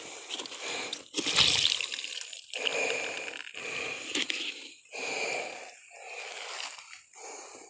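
Footsteps crunching and rustling through fallen leaf litter, about one step a second, with the loudest rustle about one and a half seconds in.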